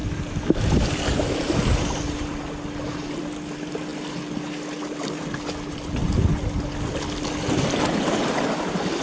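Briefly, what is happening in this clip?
Sea waves washing against the boulders of a rock breakwater, with wind gusting on the microphone.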